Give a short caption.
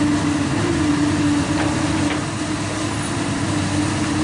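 Komatsu PC200 hydraulic excavator working soil, its diesel engine running steadily under load with a constant hum.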